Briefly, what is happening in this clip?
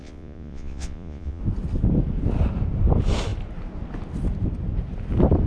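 Wind buffeting the microphone in uneven gusts, a low rumble that swells and drops, with scattered sharp clicks from handling the line and rod.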